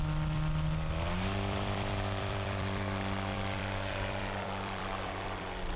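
Viking 195 engine (a turbocharged 1.5-litre Honda Accord engine with a reduction gearbox) driving a light STOL airplane's propeller. Its steady note rises sharply about a second in as the throttle opens for a short takeoff run, then holds at full power with propeller noise, dipping slightly near the end.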